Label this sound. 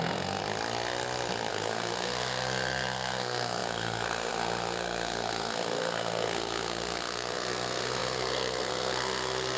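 tractor engine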